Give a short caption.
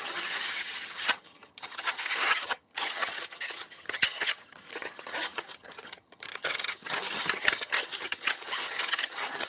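Inflated Qualatex latex modeling balloons squeaking and rubbing as they are twisted and squeezed by hand, with sharp squeaks and crackles and a few short pauses.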